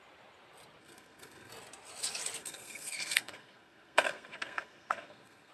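Rustling handling noise, then one sharp metallic clink about three and a half seconds in, followed by a few lighter clicks.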